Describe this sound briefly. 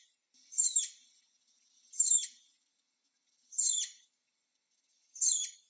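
Flying squirrel calling repeatedly.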